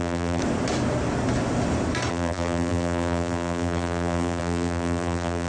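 Steady whir of a commercial kitchen exhaust hood fan, with a few sharp clinks of a spoon against a pan about one, two and two and a half seconds in.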